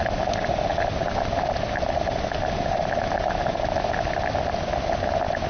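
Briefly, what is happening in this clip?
Pot of liquid bubbling steadily on a campfire, with many small quick pops.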